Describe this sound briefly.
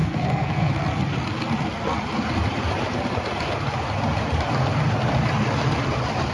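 Model railway locomotive (BR Standard Class 4 No. 75006) running along its track pulling coaches: a steady electric motor whir with wheels rattling over the rail joints.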